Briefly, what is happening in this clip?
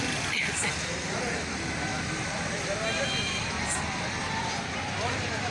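Road traffic of a slow-moving vehicle convoy running steadily, mixed with the voices and calls of a roadside crowd.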